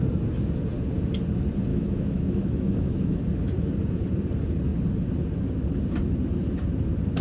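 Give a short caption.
Cabin noise inside a KiHa 85 series diesel railcar running into the station: a steady low rumble of engine and wheels, with a few sharp clicks as the wheels cross rail joints and points.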